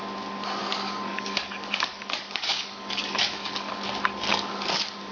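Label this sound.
masking tape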